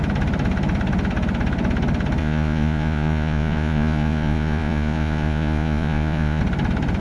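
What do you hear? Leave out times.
Massey Ferguson tractor engine idling steadily.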